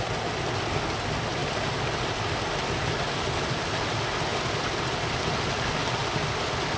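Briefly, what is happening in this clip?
Stream water running steadily over its bed, an even rushing hiss with no pauses.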